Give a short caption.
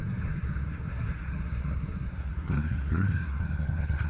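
Yamaha V-Star 950's V-twin engine running on the road, heard muffled through a GoPro's sealed waterproof housing. The engine pitch climbs steadily as the bike accelerates.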